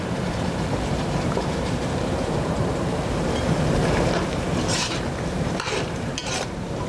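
Cubed butternut squash sizzling steadily in melted butter in a Dutch oven as it is stirred with a slotted spoon. The spoon scrapes against the pot a few times in the second half.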